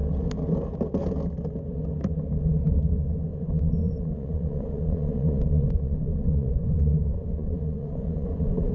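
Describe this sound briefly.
Steady road rumble of bicycle tyres rolling fast down an asphalt descent, mixed with wind buffeting and road vibration picked up through the bike-mounted camera. A few sharp clicks and rattles come through now and then.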